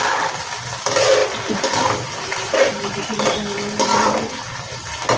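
Potato cubes and onions frying in hot oil in an aluminium kadai, sizzling steadily, while a metal spatula stirs them and scrapes and knocks against the pan every second or so, with a sharper knock near the end.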